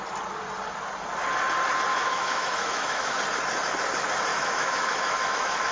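Semi-truck's diesel engine idling: a steady running noise with a faint high whine, stepping up louder and closer about a second in.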